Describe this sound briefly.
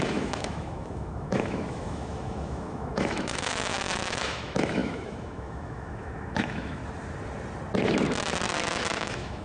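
Consumer fireworks firing into the night sky: a run of sharp bangs and cracks.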